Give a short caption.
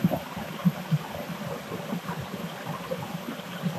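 Running water trickling and gurgling.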